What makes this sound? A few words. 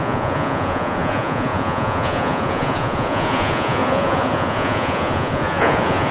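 engine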